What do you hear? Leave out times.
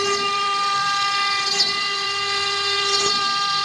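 CNC router spindle whining at a steady pitch as its bit engraves the workpiece.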